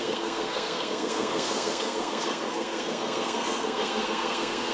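Steady diesel-like engine rumble from radio-controlled scale trucks' sound units, mixed with the general noise of a busy hall.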